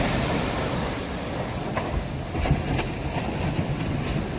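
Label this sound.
ocean waves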